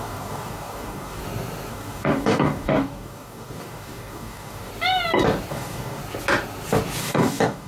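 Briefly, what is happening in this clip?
Rolling pin knocking and clacking against a marble pastry board as dough is rolled out, in irregular sharp taps throughout.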